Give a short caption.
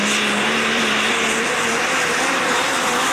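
Modified diesel pulling tractor's engine at full throttle under heavy load while it drags the weight sled: a loud, steady drone over a dense roar, its pitch creeping slightly upward.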